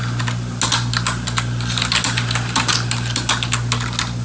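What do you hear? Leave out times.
Typing on a computer keyboard.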